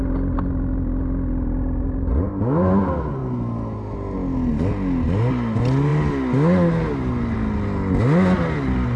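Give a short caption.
Snowmobile engine revved up and down in repeated short bursts as the sled struggles through heavy, wet, sticky snow while the rider tries to turn it around and get unstuck.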